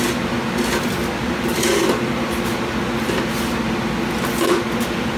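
Steady low hum of shop equipment, with a soft handling knock about one and a half seconds in and a sharp knock near the end as welding gear is moved into place.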